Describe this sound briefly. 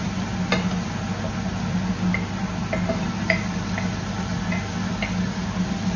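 Kitchen range hood fan running with a steady hum, with a few sharp clicks and lighter taps of utensils.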